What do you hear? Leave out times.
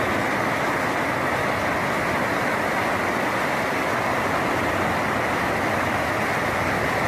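Steady splashing and rushing of sea water churned white by a school of fish feeding at the surface, spreading up to the rocks.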